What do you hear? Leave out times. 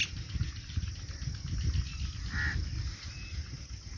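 A bird calling.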